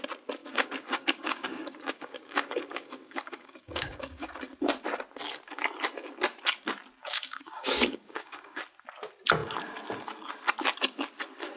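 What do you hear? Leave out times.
Close-miked eating sounds.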